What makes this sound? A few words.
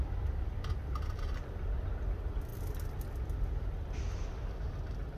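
quenching steel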